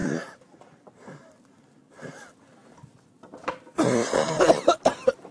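A man coughing in fits: a hard cough at the start, a few weaker ones, then a longer, louder bout of coughing about three and a half seconds in.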